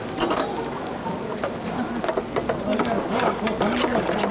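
A utensil stirring and tossing sauced noodles in an aluminium pot, giving a quick, uneven run of clicks and scrapes against the pot's metal that gets busier about one and a half seconds in.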